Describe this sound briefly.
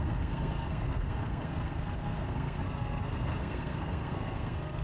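Steady rumble of travel along a road at speed: wind and vehicle noise with a faint running-engine hum, keeping pace with a group of road cyclists.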